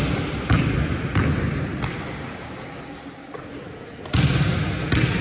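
Basketball dribbled on a wooden sports-hall floor, four bounces about two-thirds of a second apart, each echoing in the large hall. Then a pause with a brief high squeak, and two more bounces near the end.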